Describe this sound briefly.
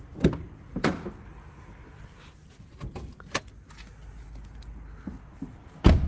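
A Volvo XC60's driver's door is opened with two sharp clicks.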